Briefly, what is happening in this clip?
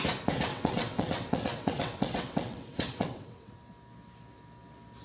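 Pressure-gauge test bench clattering.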